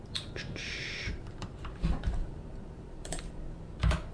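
A handful of scattered clicks from a computer keyboard and mouse, the loudest near the end, with a short soft hiss about a second in.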